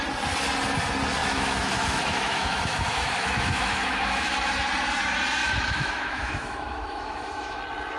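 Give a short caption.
Radio-controlled scale model helicopter flying past, its motor and rotor whining steadily.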